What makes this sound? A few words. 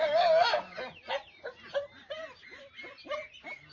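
dog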